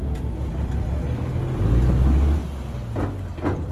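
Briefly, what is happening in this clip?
Heavy dump truck's diesel engine running with a low, steady rumble.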